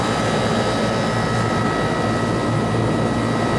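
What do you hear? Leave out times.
Heil packaged HVAC unit running.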